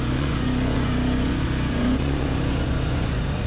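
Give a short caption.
CFMoto 520S ATV engine running steadily while riding along a rough gravel track, its note shifting a couple of times with the throttle.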